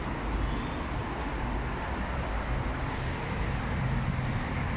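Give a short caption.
Steady road traffic noise from a busy city street.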